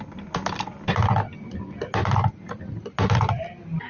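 Glass marble rolling through a wavy groove carved in a wooden track, clattering against the wooden walls of the bends. The clatter comes in four short runs of rapid clicks, about one a second.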